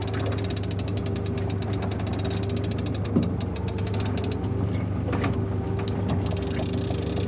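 Fishing reel's clicker ratcheting in a fast run of clicks as line is pulled off a bent rod, a sign that a fish has taken the bait. The clicking stops about four and a half seconds in and starts again near the end. An outboard motor hums underneath.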